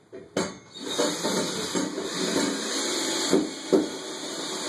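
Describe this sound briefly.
Cordless drill-driver with an extra-long bit driving a screw through a grab bar's mounting flange into the wall.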